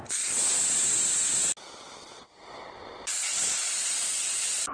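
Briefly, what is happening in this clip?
Small rocket engines firing: a loud, steady hissing rush of exhaust.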